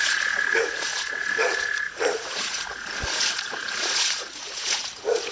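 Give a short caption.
Rain falls and spatters on shallow floodwater.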